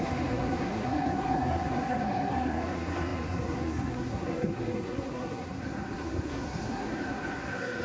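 ATLAS 3306 crawler excavator's diesel engine and hydraulics running under load as the bucket digs and curls through soil: a steady engine drone with a whine over it, a higher whine joining about five and a half seconds in, and a few small knocks from the digging.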